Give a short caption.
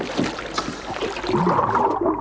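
Water splashing and churning at the surface beside a small boat, with two longer muffled stretches in which the high hiss of the splashing drops away and a low steady hum remains.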